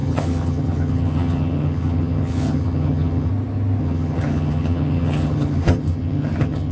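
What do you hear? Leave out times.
Bubble-wrap packaging rustling and crinkling as it is handled and pulled off, with a few sharp knocks, over a steady low hum.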